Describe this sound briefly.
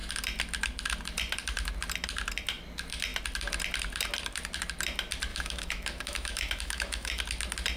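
Mechanical keyboard typing: a Tofu 60 with a brass plate and lubed, filmed Everglide Dark Jade tactile switches under blank PBT OEM-profile keycaps, keys clacking in quick runs.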